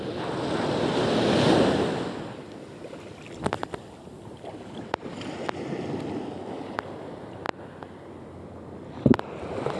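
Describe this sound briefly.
Small waves breaking and washing up on a sandy shore, swelling and fading several times. A few sharp clicks cut through.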